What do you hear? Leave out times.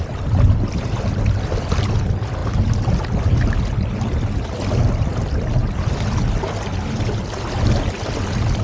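Wind rumbling on the microphone over water rushing and splashing along a pedal-driven kayak's hull as it moves across the lake.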